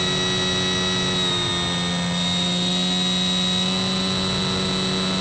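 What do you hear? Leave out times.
Avios Grand Tundra RC plane's brushless electric motor and propeller, heard from its onboard camera, running with a loud steady whine.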